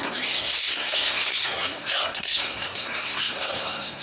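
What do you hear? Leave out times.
Parrots screeching and squawking in a rapid run of rasping calls.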